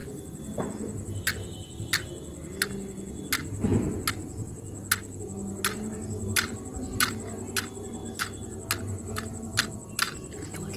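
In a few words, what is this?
match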